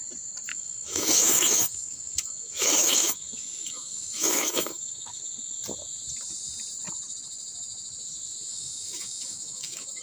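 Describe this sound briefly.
A steady, high-pitched chorus of insects chirring, with a handful of short, loud mouth noises from someone eating by hand.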